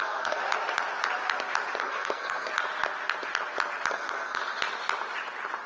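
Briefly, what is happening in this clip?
Crowd applauding in a large hall.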